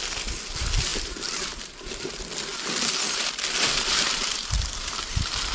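Dry fallen leaves crunching and rustling as a small RC crawler truck and the person following it move through them, with a few dull low thumps. The crunching cuts off near the end.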